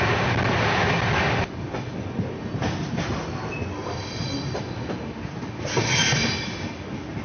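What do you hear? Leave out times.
Express passenger train running at speed: a loud, steady rumble and rattle of the coaches on the track.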